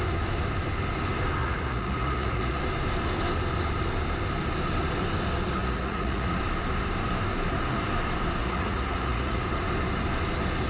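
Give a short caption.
Bajaj Dominar 400 motorcycle under way, its single-cylinder engine running steadily under road and wind noise.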